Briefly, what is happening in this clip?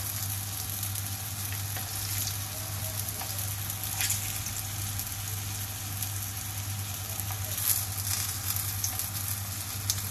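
Food frying in hot oil in a pan, a steady sizzle with scattered clicks.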